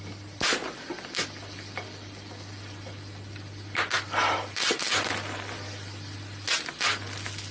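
Electric arc crackling and popping where welding-lead electrodes touch a steel wrench as the current heats it to glowing. The sharp pops are irregular, a few early and then in dense clusters, over a steady low hum.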